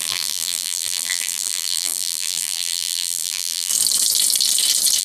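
Hot oil in a wok sizzling steadily around a whole tilapia deep-fried golden and crisp, with faint scattered crackles.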